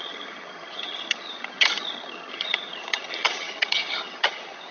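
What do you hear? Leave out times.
Tropical jungle ambience: a steady, even hiss with faint chirps.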